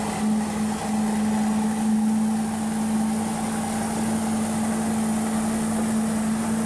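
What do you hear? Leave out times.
Backhoe engine running at a steady speed while the machine is driven into position, a loud, even drone with one strong low tone.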